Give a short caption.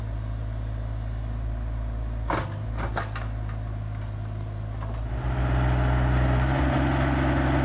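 Bobcat E32 mini excavator's diesel engine running steadily as the machine digs, with a few sharp knocks.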